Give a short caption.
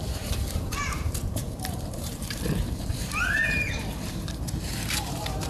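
Dry leaf litter rustling and crackling with scattered small clicks as macaques shift about.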